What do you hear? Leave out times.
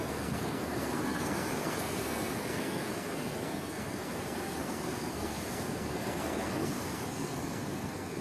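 Rough, wind-driven surf washing against a concrete jetty and breaking over a rock breakwater.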